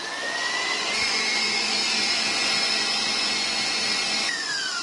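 Stand mixer running its wire whisk through egg whites in a stainless steel bowl: the motor's whine climbs as it comes up to high speed during the first second, holds steady, then winds down near the end.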